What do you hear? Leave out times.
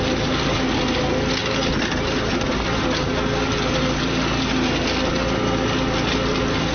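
Engine of a ride-on lawn machine running steadily at working speed while its front-mounted dethatcher rakes dead grass and thatch out of the lawn, a constant engine hum under a scratchy, crackling noise.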